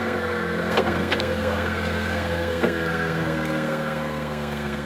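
Motorboat engine running steadily, its pitch drifting slightly, with a few sharp clicks about a second in and again near three seconds.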